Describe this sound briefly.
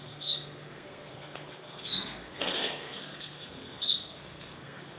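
House sparrow chirping.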